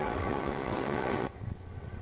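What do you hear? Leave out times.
EMD GP-9 diesel-electric locomotive running at idle: a steady engine drone with a constant whine over it.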